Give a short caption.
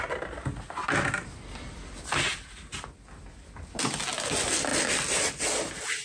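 Clear plastic protective film being pulled and peeled off a picture frame and its glass, crinkling and crackling in irregular bursts.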